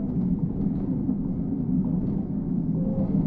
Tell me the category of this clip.
Soundscapes > Urban